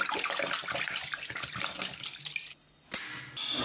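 Liquid pouring and splashing in a large stainless steel basin of water and pork intestines. Near the end a sharp click, then a gas stove burner runs with a steady hiss.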